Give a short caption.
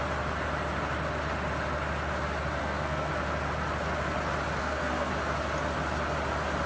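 Engine of a sargassum-harvesting boat running steadily, a loud continuous low hum with no change in speed.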